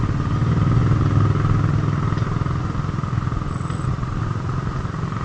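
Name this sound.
motorcycle engine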